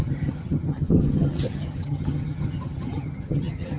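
Low, indistinct talk among a group of people, over an uneven rumbling background.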